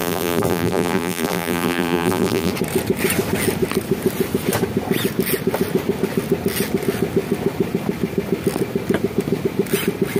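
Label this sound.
engine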